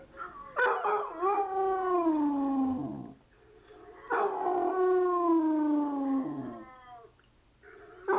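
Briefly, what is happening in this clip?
9-month-old basset hound howling: three long howls, each sliding down in pitch.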